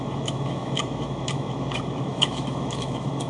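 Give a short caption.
Close-up chewing of raw gizzard shad sashimi: many small, sharp clicks scattered irregularly, over a steady low hum.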